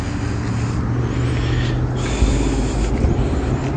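Road traffic passing: a steady low engine hum with tyre noise, and one short knock about two seconds in.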